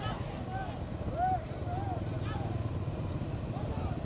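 Many motorcycle engines running together in a steady low rumble behind racing bullock carts. Short shouts rise and fall over it, the loudest about one and a half seconds in.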